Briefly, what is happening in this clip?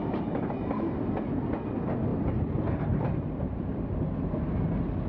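Freight train of steel gondola cars rolling past close by: a steady rumble of wheels on rail, with scattered sharp clicks as wheels pass over rail joints.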